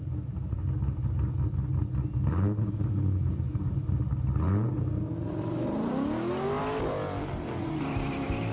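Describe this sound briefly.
2006 Pontiac GTO's 6.0-litre LS2 V8 through a custom 3-inch dual exhaust with an X-pipe and Kinney's Street Demon mufflers. It runs at idle and is revved in short blips a few times.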